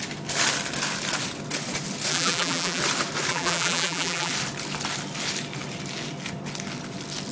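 Aluminium foil being folded and scrunched by hand around a potato: an irregular crinkling crackle that thins out toward the end.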